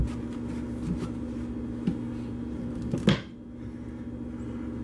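Wooden wire soap cutter: a few soft knocks as the soap loaf is pushed along its base, then about three seconds in one sharp knock as the cutting arm is brought down through the loaf onto the frame.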